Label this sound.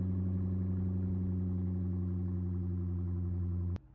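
car engine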